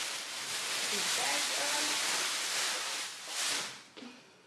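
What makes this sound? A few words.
hiss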